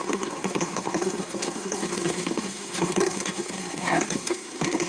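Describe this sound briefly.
Stainless steel pots being scrubbed by hand in a stainless steel sink: many irregular metallic clanks, knocks and scraping rattles over a steady low hum.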